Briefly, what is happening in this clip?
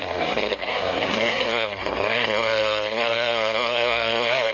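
125 cc two-stroke motocross bike engine running hard on a dirt track, its pitch rising and falling again and again as the throttle opens and closes, heard onboard.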